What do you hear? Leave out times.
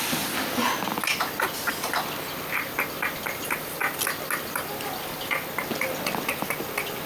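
Puppies stirring and mouthing one another in a wicker basket: a run of small, irregular clicks and smacks.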